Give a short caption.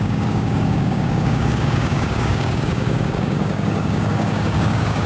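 Radial engines of vintage biplanes running at low power as they taxi, a steady low throb whose pitch rises and falls slightly.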